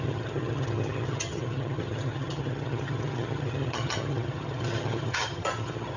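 Fried mushroom and cabbage pieces being stirred into sizzling masala gravy in a metal kadai, over a steady low hum. A metal ladle knocks and scrapes against the pan a few times, mostly in the second half.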